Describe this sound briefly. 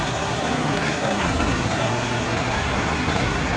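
Diesel engines of a Sonalika tractor and a backhoe loader running steadily together as the backhoe's bucket pushes the mud-bogged tractor from behind.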